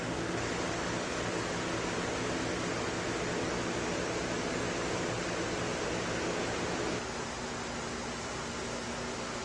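Steady rushing noise of fans moving air, with a low hum underneath. About six and a half seconds in it gets a little quieter and the hum's pitch shifts.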